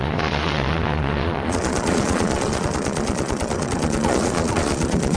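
Rapid, continuous machine-gun fire.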